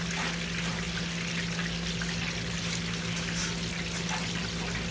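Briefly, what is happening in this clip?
Dumplings deep-frying in a commercial fryer: the oil bubbles with a steady crackling hiss and scattered small pops, over a constant low hum.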